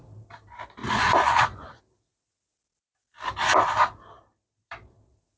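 Chef's knife slicing thin rounds from a raw potato on a wooden cutting board: three separate rasping cuts, the loudest about a second in, then a faint tick near the end.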